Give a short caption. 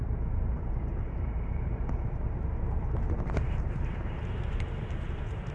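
Truck's engine and road noise heard inside the cab while driving.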